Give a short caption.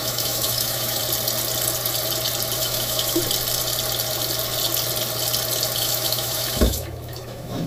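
Sink tap running cold water in a steady stream.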